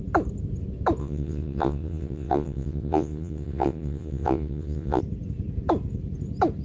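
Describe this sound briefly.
Watercock calling.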